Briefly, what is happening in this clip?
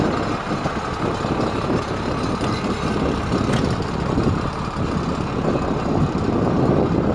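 Engine of a 1995 Ford school bus idling steadily.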